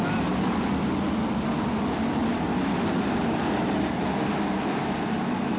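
Several BriscaF1 stock cars' V8 engines running at racing speed together, a loud, steady drone of engines passing around the track.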